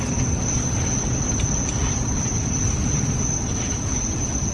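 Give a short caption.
Night insects, crickets, trilling steadily at one high pitch over a low rumble.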